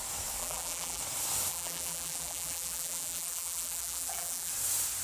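Milk poured into a very hot steel kadai of freshly popped amaranth, hissing and sizzling steadily as it hits the hot metal and grains.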